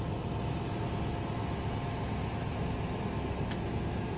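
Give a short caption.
Diesel engine of a passing river boat running steadily: a low, even drone with a fast throb underneath and a faint hum over it.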